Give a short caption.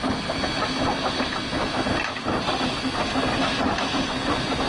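Heisler geared steam locomotive moving slowly, with a steady hiss of steam and irregular clicks and clanks from its wheels and running gear on the rails.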